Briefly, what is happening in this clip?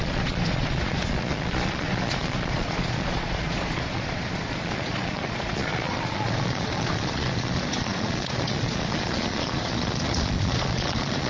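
Steady rain falling on foliage, a continuous hiss dotted with many separate drop hits.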